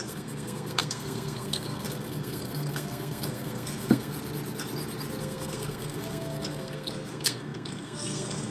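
Marker scribbling on a piece of paper plate, faint and scratchy, with a few light taps.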